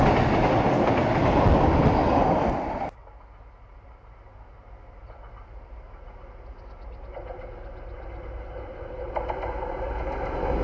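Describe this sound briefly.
Train passing close by.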